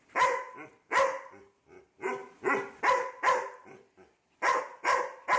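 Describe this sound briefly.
A tan short-coated dog barking repeatedly: about ten short, sharp barks in uneven groups of two or three. It is demand barking for a treat.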